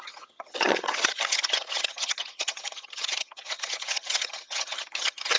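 Anti-static bag crinkling and rustling in the hands as a circuit board is slid out of it: an irregular run of crackles that stops just before the end.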